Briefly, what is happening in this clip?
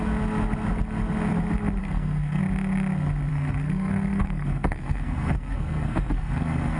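RC racing boat's motor running hard, heard from a microphone on board over the rush of water and wind, its pitch dipping and rising several times as the boat works through the course.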